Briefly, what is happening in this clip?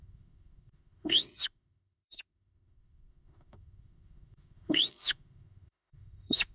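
Slaty-breasted rail calling.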